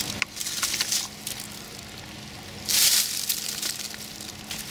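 Dry fallen oak leaves rustling and crackling as they are disturbed, with a louder burst of crunching about three seconds in.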